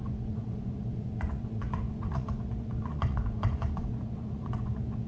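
Typing: a run of quick, irregular key taps from about a second in, over a steady low hum.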